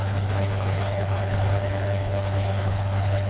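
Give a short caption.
Engine of a heavy-haulage rig carrying a wind turbine tower section, running steadily at low speed: a deep, even hum with a thin steady whine above it.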